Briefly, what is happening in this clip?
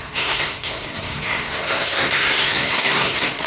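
Thin plastic wrapping crinkling and rustling in irregular crackles as a packet is handled and opened by hand.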